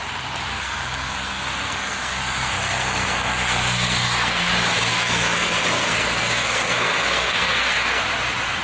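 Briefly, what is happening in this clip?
Heavy rain falling steadily.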